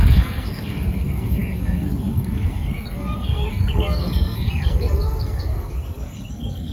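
Small birds singing and chirping, with many short rising and falling calls from about one and a half seconds in, over a steady low rumble that is louder in the first half-second.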